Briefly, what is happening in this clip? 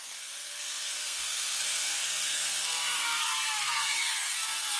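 Angle grinder with a cut-off disc cutting through a car's sheet-metal floor pan. After a few knocks.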